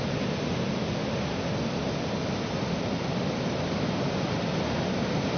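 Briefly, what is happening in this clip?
Heavy surf from a strong swell breaking and churning along the shore: a steady, deep wash of noise with no breaks.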